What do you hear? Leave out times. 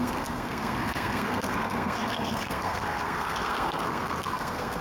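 Pot-bellied pig eating from a plastic bowl: chewing and rooting through the food, with irregular sharp clicks of snout and food against the bowl.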